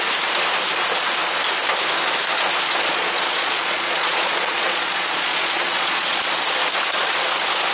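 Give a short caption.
Torrential rain in a hailstorm: a loud, steady hiss of rain pouring onto the road and cars, with frequent sharp clicks and knocks of hailstones striking nearby surfaces.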